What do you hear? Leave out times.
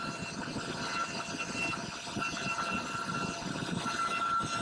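CNC router spindle running with its V-bit carving wood: a high thin whine that cuts in and out as the cut goes on, over a rough hiss of the cutting.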